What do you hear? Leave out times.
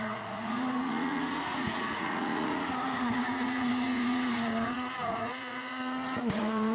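Renault Clio R3 rally car's two-litre four-cylinder engine driven hard, the revs climbing and falling back again and again with each gear change.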